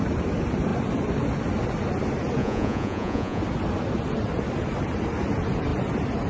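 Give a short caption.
Torrential rain and muddy floodwater rushing down a street: a dense, steady noise.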